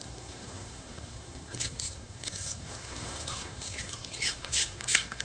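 A Yorkshire terrier crunching a piece of raw apple: faint, crisp crunches, several a second and irregular, starting about one and a half seconds in.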